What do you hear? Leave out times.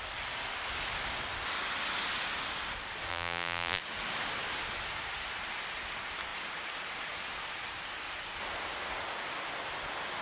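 Steady rushing outdoor background noise, with scattered short sharp clicks of a knife picking meat out of a cooked land crab's shell.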